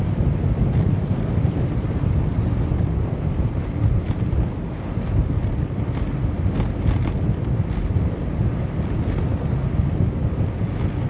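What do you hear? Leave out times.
Wind buffeting the microphone on a moving bicycle: a steady low rumble, with a few faint clicks scattered through it.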